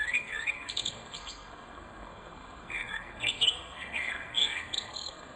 Žilinský lesopark Slovenská republika - Forest park, Žilina